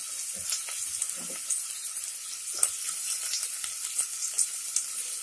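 Chopped onions, green chillies and curry leaves frying in hot sesame oil: a steady sizzle with scattered small pops.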